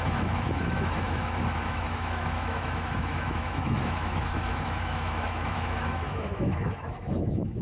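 Mobile crane's diesel engine running steadily with a deep hum, a short high hiss about four and a half seconds in. Near the end the sound changes and its higher part falls away.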